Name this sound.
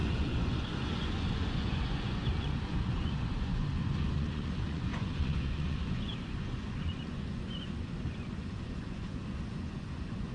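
thunder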